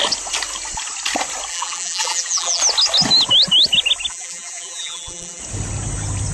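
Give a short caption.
Shallow stream water splashing and trickling as hands dig and scoop gravel and sand from the stream bed, with water pouring off each handful.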